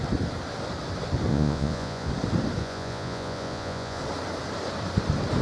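Wind buffeting the microphone in irregular low gusts over a steady wash of wind and sea noise.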